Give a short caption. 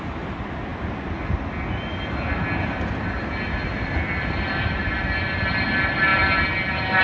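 A Cessna 680 Citation Sovereign business jet's twin Pratt & Whitney Canada PW306C turbofans at takeoff power.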